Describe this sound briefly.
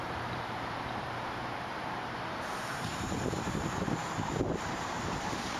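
R62A subway train running on elevated track as it passes and pulls away: a steady rumble of steel wheels on rails with some motor hum.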